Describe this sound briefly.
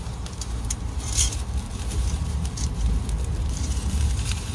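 Metal grill tongs clinking and scraping against a wire-mesh grill screen as vegetables are turned, heard as scattered sharp clicks over a low steady rumble.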